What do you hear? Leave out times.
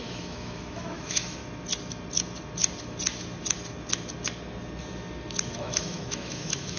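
Hairdressing shears snipping hair over a comb.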